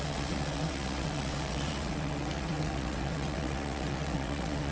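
Rotary tattoo pen running on its wireless battery pack at a low 5-volt setting: a steady motor hum.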